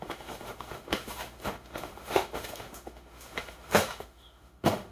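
Packaging being opened by hand: irregular crinkling and rustling with sharp snaps and clicks, the two loudest about four and five seconds in.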